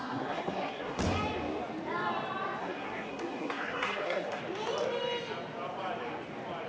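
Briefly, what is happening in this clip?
Voices of players and spectators calling out during an indoor soccer game.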